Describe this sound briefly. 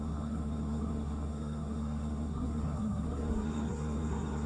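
Excavator engine running steadily under the machine's working mechanism.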